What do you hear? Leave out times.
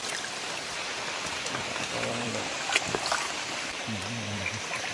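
Hands swishing and splashing rhizomes in river water, over a steady watery hiss with scattered splashes.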